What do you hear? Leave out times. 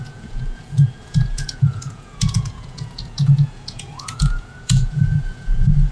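Typing on a computer keyboard: irregular runs of keystrokes with short pauses between them, each stroke a click with a dull low thud.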